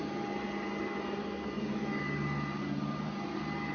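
Sanitaire upright vacuum cleaner running steadily as it is pushed over carpet: a constant motor hum with a few steady whining tones, swelling slightly with the strokes.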